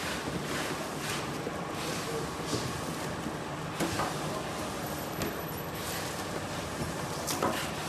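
UGP-7050 BS two-axis servo packaging machine running steadily, with a repeated clack as it cycles and a few sharper knocks near the end.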